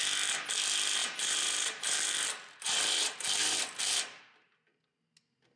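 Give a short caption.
Milwaukee cordless impact wrench hammering in a string of short trigger bursts, about nine, as it drives a bolt tight through a truck frame.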